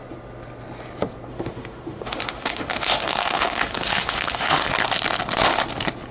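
A foil trading-card pack wrapper crinkling and tearing as it is ripped open: a dense crackle of about four seconds starting a little over two seconds in, with two sharper, louder rips in the second half.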